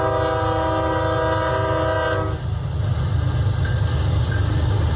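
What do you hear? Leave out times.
Norfolk Southern diesel locomotive horn sounding the grade-crossing signal, long, long, short, long, over a low engine rumble from the approaching train.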